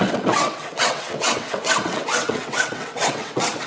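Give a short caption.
Hacksaw cutting through PVC drain pipe by hand.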